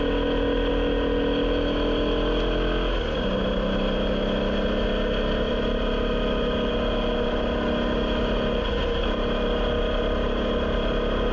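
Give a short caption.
Air-cooled VW 1200cc flat-four of a Elfin Crusader Formula Vee racing car at racing speed, heard from onboard.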